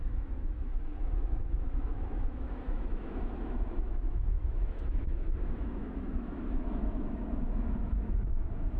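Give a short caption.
Embraer E190 jet's twin turbofan engines at take-off power as it accelerates down the runway, a continuous jet noise whose tones shift as it passes. Heavy wind buffeting on the microphone gives a constant deep rumble underneath.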